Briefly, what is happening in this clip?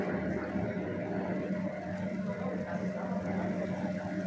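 Dark spice paste frying in oil in a pan, a soft steady sizzle as a spatula stirs it, with a faint steady hum underneath. The paste is being fried down until its water is cooked off and it turns oily.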